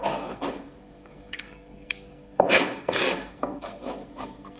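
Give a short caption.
Kitchen utensils scraping and rubbing on a cutting board: short scraping strokes in clusters of two to four.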